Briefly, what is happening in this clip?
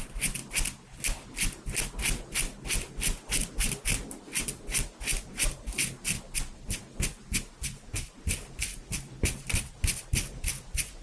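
Wooden eyebrow pencil drawing across the camera lens in quick short strokes.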